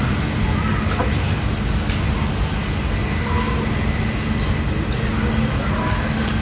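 Small birds chirping: short, high, hooked chirps about once a second, with a few lower short calls, over a steady low rumble of outdoor background noise.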